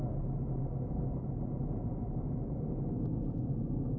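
Steady low rumble inside the cockpit of a Pipistrel Velis Electro on its landing roll along the runway, with the electric motor at idle.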